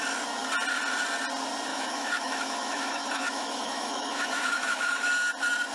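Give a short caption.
Wood lathe spinning an Alumilite resin pen blank while a turning tool cuts it, peeling off plastic shavings.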